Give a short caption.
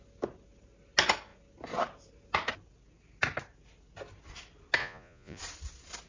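Glass spice jars with wooden lids knocking and clinking one after another as they are lifted out of a kitchen cabinet and set down.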